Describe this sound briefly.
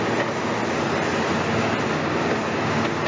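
A KMC 400 long-front demolition excavator's diesel engine and hydraulics run steadily under load while its demolition shear tears and drags sheet-metal roof cladding, with metallic clattering and scraping and a few sharper crashes of metal.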